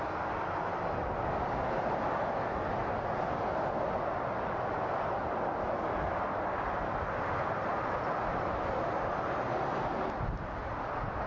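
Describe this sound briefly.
Continuous heavy motorway traffic: lorries and cars passing at speed, making a steady rushing noise that barely rises or falls.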